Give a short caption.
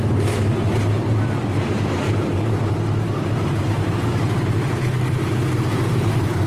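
A pack of dirt-track stock cars running together on the track, several V8 engines droning steadily with their pitches wavering against one another.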